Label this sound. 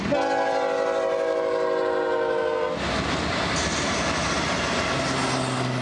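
freight train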